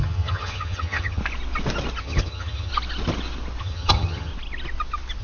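A flock of young meat chickens peeping and clucking in short, scattered calls over a steady low rumble, with one sharp click about two-thirds of the way through.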